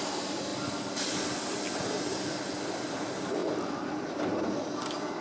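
Tobu 9000 series electric train standing at the platform with a steady hum from its equipment. A sharp burst of compressed-air hiss comes about half a second in, and two duller thuds follow later.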